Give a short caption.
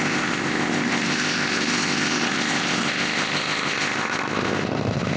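Dirt bike engines running, a steady loud mechanical drone.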